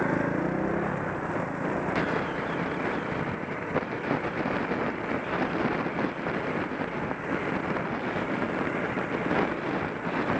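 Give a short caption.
Onboard sound of a small trail motorcycle riding along, its engine running steadily under wind and road noise.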